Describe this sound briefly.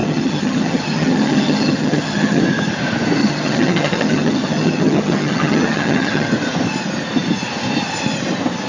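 Freight train's intermodal cars passing at speed: a steady, loud rolling noise of steel wheels on the rails, with faint high squeals from the wheels drifting in and out.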